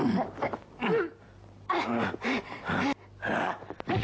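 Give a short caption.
Short fighting shouts and grunts from two people grappling, a series of sharp cries that fall in pitch, over a low steady hum from the old film soundtrack.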